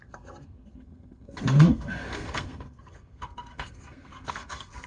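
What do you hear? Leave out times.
Hard plastic parts of an Acid Rain toy vehicle clicking, tapping and scraping as they are handled and fitted together.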